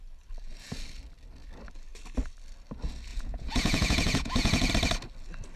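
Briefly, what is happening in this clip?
Airsoft electric rifle firing on full auto.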